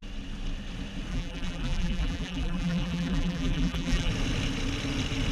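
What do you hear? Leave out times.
Motorcycle engine running under way with wind rushing past the handlebar-mounted camera, a dense steady noise.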